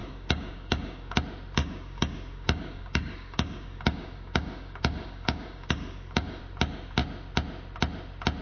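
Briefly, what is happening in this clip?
Hammer tapping a paintless-dent-repair knockdown punch against a car body panel, knocking down high spots around the dent.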